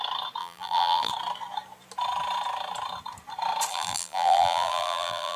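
Battery-powered toy bulldog from the 'Beware of the Dog' bone-stealing game playing its recorded dog snoring through a small speaker, in repeated breaths about a second long with short gaps. Two sharp clicks come about three and a half seconds in, as bones are lifted from its bowl with the plastic tongs.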